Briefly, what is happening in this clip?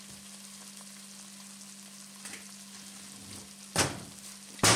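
Slotted wooden spatula stirring and scraping thick mashed potatoes in a nonstick pot, heard as short spells of knocks and scrapes against the pot with quieter stretches between them. A steady low hum runs underneath.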